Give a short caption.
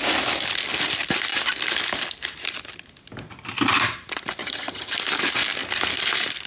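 Tissue paper, bubble wrap and shredded paper filler crinkling and rustling as wrapped items are handled and lifted out of a cardboard box, with many sharp crackles.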